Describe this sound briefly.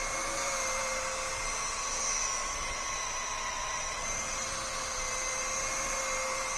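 Cordless drill fitted with a foam polishing pad, buffing polishing compound into the painted plastic of a motorcycle fender.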